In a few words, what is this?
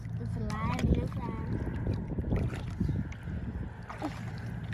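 water sloshing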